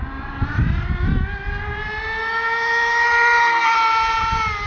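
Homemade RC rail drag car's small gas engine running at high revs, a high-pitched whine that climbs for about two seconds, holds, then eases off and cuts away near the end.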